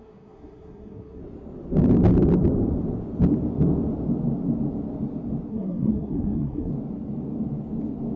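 Thunder: a low rumble builds, breaks into a sudden loud crack a little over one and a half seconds in with a few more sharp snaps over the next two seconds, then rolls on as a long, deep rumble that slowly fades.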